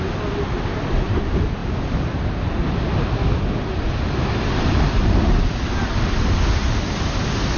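Pacific Ocean surf crashing into a rocky basalt chasm, a continuous wash of breaking waves and seawater pouring back off the rock ledges. A big wave surges in and throws up spray around four and a half to five and a half seconds in, the loudest moment.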